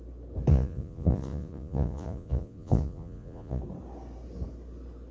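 Muffled handling of a champagne bottle wrapped in a pillow as the cork is worked loose: a few soft thumps and fabric rustles, the loudest about a second in.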